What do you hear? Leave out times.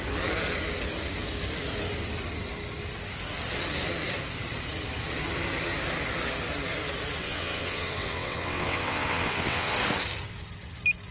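Home-built quadcopter's four Racerstar BR2212 1000KV brushless motors and propellers whirring in flight, the pitch sweeping up and down as the throttle is worked to hold it steady.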